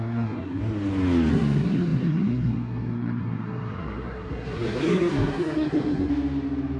Brands Hatch GP Circuit, West Kingsdown, Longfield, UK - wsb 2004 ... superbike practice ...
wsb 2004 ... superbike practice ... one point stereo mic to minidisk ... time approx ...
31 July 2004